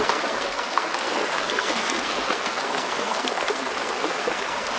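Steady rush of a shallow, fast-flowing river running over stones.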